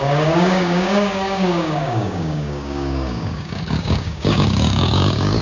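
BTCC Volkswagen Passat touring car engine revving, its pitch climbing and falling back over about three seconds, then running on with a rough, crackly low rumble.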